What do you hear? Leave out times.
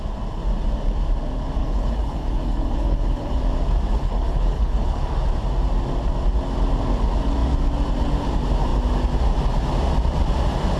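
Car engine and tyre and road rumble inside the cabin while lapping a race track at speed.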